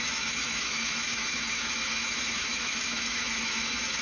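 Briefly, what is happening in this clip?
Stone bead milling machine running steadily: its motor spins the grooved disc while rough stone bead blanks roll and grind against it in the water-fed bowl, an even mechanical whirr with a grinding hiss.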